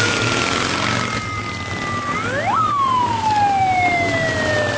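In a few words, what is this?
siren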